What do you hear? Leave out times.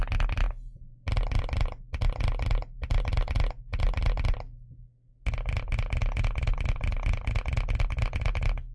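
Typing on a Marvo x ColorReco A75 low-profile mechanical keyboard with Kailh White Peach low-profile switches.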